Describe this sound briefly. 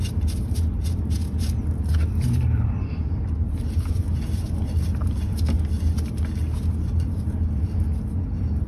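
Light metal clicks and small handling scrapes as a hex key turns the set screw in a steel rifling cutter body, over a steady low hum.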